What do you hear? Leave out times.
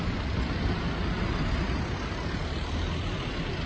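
Steady road traffic noise: engines of cars, trucks and buses idling and passing.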